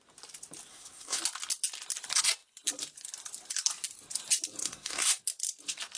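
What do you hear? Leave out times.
Tyvek tape being pulled off its roll in repeated rips and pressed around a wooden block, with crinkling of the taped surface and a couple of duller knocks as the block is handled.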